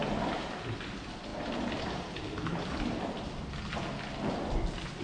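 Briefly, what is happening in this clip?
Long-handled floor squeegee pushing water across a wet concrete floor, a splashy scraping sound that swells and fades with each stroke.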